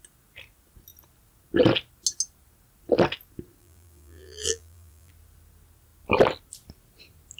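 A person burping three times: short, loud burps about one and a half, three, and six seconds in.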